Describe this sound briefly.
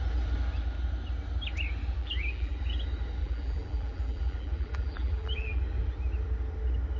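A small bird chirping in three short runs of quick falling notes, over a steady low rumble.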